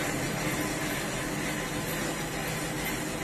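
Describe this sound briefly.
Variable data numbering and perforating machine (Origami VDP 15) running steadily, feeding paper forms through its print heads with an even mechanical whir.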